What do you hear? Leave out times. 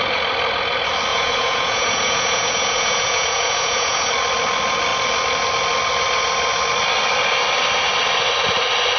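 Radio-controlled scale model machines (an O&K L55 wheel loader and a Schlüter 1250 tractor) running in snow: a steady, thin mechanical engine-like drone with little bass.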